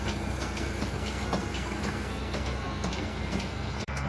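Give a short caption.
Construction-site machinery.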